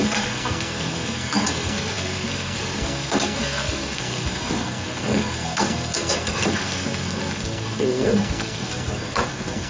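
Yardlong beans and pork sizzling in a wok while a spatula stirs them. Steady frying hiss with irregular sharp clacks and scrapes of the spatula against the pan.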